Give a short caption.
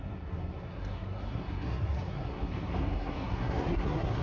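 A motor vehicle drives past.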